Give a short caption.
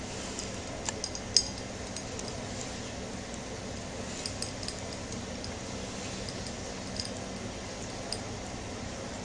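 Popping candy (Pop Rocks) crackling in a mouth: sparse, irregular faint clicks over a steady low background hum.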